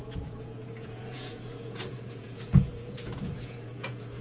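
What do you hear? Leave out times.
Plastic wrapper of a trading-card pack crinkling as gloved hands open it and handle the cards, with scattered sharp knocks of cards and packs set down on the table.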